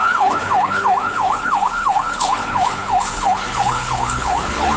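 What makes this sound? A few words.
siren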